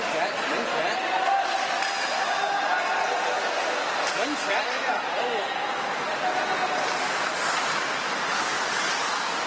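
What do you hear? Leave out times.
Live ice hockey game sound: indistinct spectator voices throughout, with scattered sharp knocks of sticks and puck on the ice and boards.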